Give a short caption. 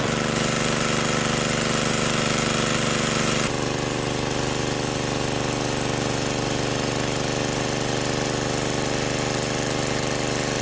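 Small engine-driven water pump running steadily, drawing water out of a pond through a hose.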